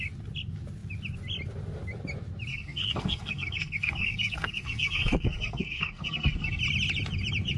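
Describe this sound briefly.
Cornish cross chicks peeping.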